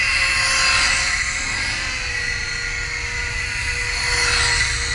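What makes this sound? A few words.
RC airplane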